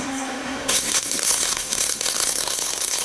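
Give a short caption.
Wire-feed (MIG) welding arc from a Lincoln welder crackling and sizzling steadily as a bead is run on the heavy steel of a Cat D5C dozer's blade ball.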